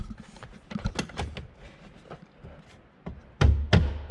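C6 Corvette's plastic center-console trim being pressed and snapped back into place: a series of clicks and knocks, with the loudest thumps near the end.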